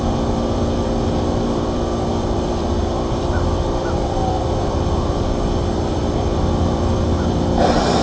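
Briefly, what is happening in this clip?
Steady machinery hum with a low rumble.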